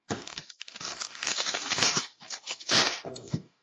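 A foil trading-card pack wrapper being torn open and crinkled by hand: a run of dense, irregular crackles lasting about three seconds.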